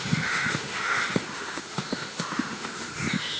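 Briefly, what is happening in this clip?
Crows cawing over and over in the background, with the dull thuds of a horse's hooves cantering on soft arena footing.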